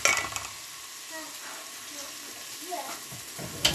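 Ginger-garlic paste frying in oil in a metal pot, sizzling quietly while a spoon stirs it, with the spoon clicking against the pot at the start and knocking once near the end.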